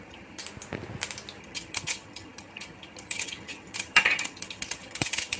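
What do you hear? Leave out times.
Steel spoon stirring and clinking against a nonstick frying pan of hot oil with curry leaves and mustard seeds.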